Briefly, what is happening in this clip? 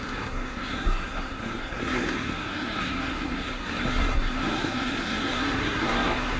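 Dirt bike engine being ridden around a motocross track, heard from on the bike, its pitch rising and falling over and over as the throttle opens and closes, with clattering from the bike.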